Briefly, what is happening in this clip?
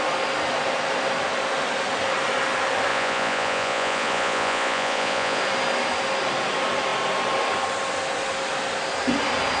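Canister vacuum cleaner running steadily: a constant rush of air with a faint steady whine.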